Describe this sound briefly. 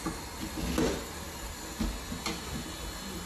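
Tap water running steadily into a stainless steel sink while plantains are peeled and rinsed under it, with scattered knocks and clunks.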